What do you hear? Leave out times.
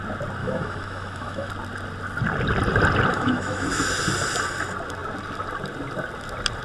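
Scuba diver's regulator breathing underwater.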